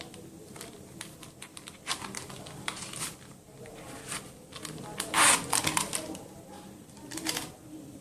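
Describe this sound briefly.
A leather phone purse being handled: scattered small clicks and rubbing of leather and zipper.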